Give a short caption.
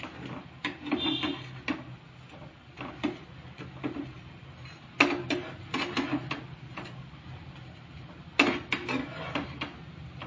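A spatula knocking and scraping against a nonstick frying pan while bread slices frying in ghee are turned.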